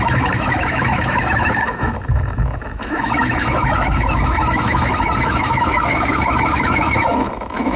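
Shaper Origin handheld CNC router's spindle running with a spiral end mill milling a trochoidal toolpath: a steady whine over cutting noise that eases off briefly twice, about one and a half seconds in and near the end.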